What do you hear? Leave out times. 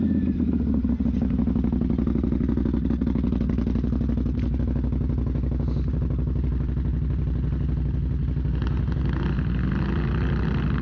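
Off-road ATV engines running steadily.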